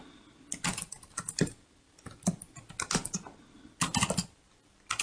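Computer keyboard typing in short, irregular bursts of keystrokes, with brief pauses between bursts.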